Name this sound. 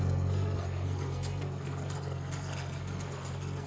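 tractor engine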